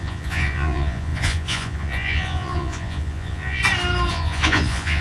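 Domestic cat eating from a bowl, giving several faint, drawn-out mews that fall in pitch every second or so, with small clicks of chewing between them.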